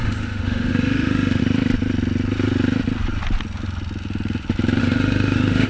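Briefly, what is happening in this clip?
Bored-up Kawasaki KLX single-cylinder four-stroke dirt bike engine being ridden, its revs rising and falling with the throttle.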